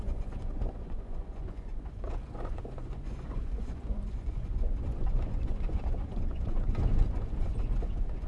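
Jeep Wrangler driving slowly over a rough dirt and gravel trail: a steady low rumble of engine and tyres, with scattered knocks and rattles from the rocky ground.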